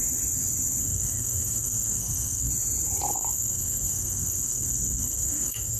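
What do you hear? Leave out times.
Steady high-pitched insect chorus, crickets or cicadas, droning without a break.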